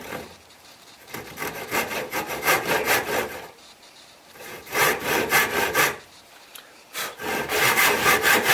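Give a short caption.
Hand saw cutting through a small piece of wood with quick back-and-forth strokes, in several runs separated by short pauses.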